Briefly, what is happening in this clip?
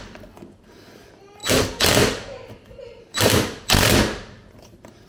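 Cordless impact driver fitted with a right-angle attachment, hammering screws in through dishwasher mounting brackets in short bursts. The bursts come in pairs.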